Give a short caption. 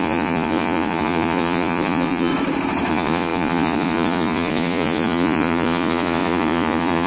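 Primax concrete mixer's engine running steadily with no trouble while the mixing drum turns.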